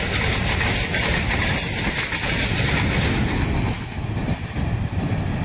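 Freight train of covered goods wagons rolling past close by, its wheels running on the rails. The noise eases about three and a half seconds in, as the brake van at the tail goes by and the train moves away.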